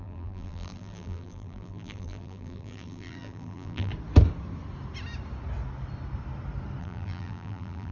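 A steady low rumble with scattered light clicks, and one sharp knock about halfway through that is the loudest sound.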